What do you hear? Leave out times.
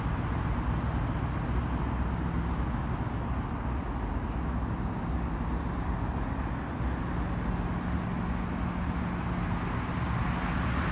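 Steady low hum of an idling engine, with the even noise of road traffic around it.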